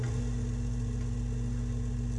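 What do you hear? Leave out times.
Three power tools working steel one after another. First a Milwaukee portable band saw cuts steel.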